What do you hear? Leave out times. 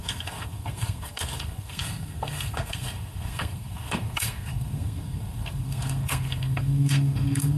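Light, irregular metal clicks and ticks of a screwdriver working the screw that holds a PCI graphics card's bracket in a Power Mac G3 Blue & White, with a few sharper clicks.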